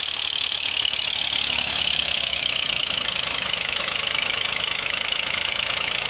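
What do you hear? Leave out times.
Tractor-powered wheat thresher running at work: a loud, steady mechanical drone of the tractor engine under the rushing rattle of the threshing machine as it threshes wheat.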